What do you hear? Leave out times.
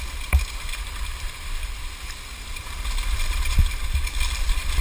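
Downhill mountain bike (Scott FR30) descending a rough dirt trail at speed: a steady low wind rumble on the helmet-camera microphone, with the bike knocking and rattling over bumps. There are several sharp knocks.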